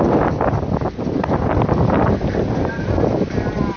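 Strong wind buffeting the microphone, a loud, uneven rumble.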